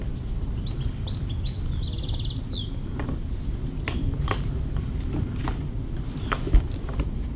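A bird sings a short phrase of high chirps ending in a quick trill about one to two seconds in. Sharp taps and knocks come every second or so as German shorthaired pointer puppies tussle over a football, the loudest about four and six seconds in, over a steady low rumble.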